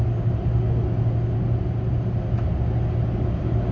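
Rubber-tyred VAL metro train running steadily through a tunnel, heard from inside the car: a constant low hum over an even rumble. A single faint click about two and a half seconds in.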